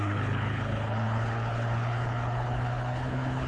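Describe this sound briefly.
Evinrude two-stroke outboard motor driving a jon boat.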